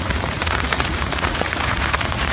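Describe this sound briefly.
Heavy rain falling steadily on wet pavement and parked cars: an even hiss with scattered sharp drop ticks.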